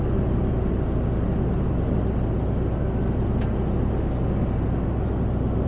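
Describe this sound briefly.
Mercedes-Benz Actros truck cruising at motorway speed, heard inside the cab: the diesel engine's steady drone under even road and tyre noise.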